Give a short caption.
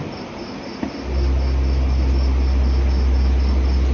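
A cricket chirping in a fast, even rhythm.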